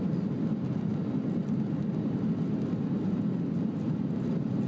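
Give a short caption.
Steady low drone inside the cabin of a Boeing 737 taxiing: the jet engines at taxi power and the rolling airframe, heard from a seat over the wing.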